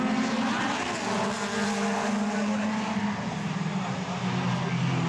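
A pack of Super 4 late model stock cars running hard together as they accelerate away at the green flag. Several engine notes overlap, with a rise in pitch about a second in.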